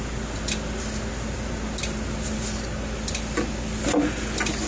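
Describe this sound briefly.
Scattered light clicks and taps from the plastic case of a Gallagher S17 solar fence energizer being handled on a workbench.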